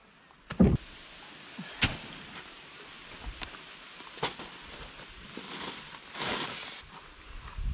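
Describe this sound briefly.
Rocks being handled on a gravel shore.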